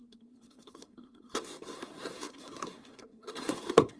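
Packaging being torn open: scratching, rustling sounds starting about one and a half seconds in, with a sharp click near the end.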